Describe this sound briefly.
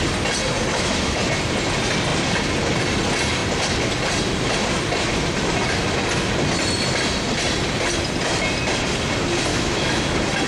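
Empty coal hopper cars of a CSX freight train rolling past on the rails: a steady rumble of steel wheels with a constant run of clicks and rattles.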